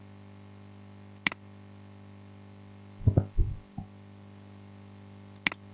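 Two sharp computer mouse clicks about four seconds apart, with a short cluster of low thuds between them, over a steady low electrical hum.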